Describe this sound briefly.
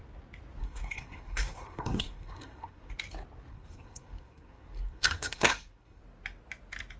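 Handling sounds of a plastic wall switch panel being wired with a screwdriver: scattered small clicks, taps and plastic knocks.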